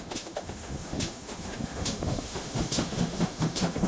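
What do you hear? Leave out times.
Great Western Railway 56xx class 0-6-2 tank locomotive running past close by: a steady rumble and hiss of steam, with many sharp clanks and clicks from the wheels and motion.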